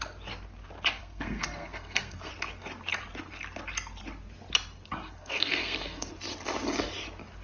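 Close-mouth eating sounds of a person chewing and sucking soft brown crab meat from the shell: wet smacks and many short sharp clicks, thicker for a moment near the end.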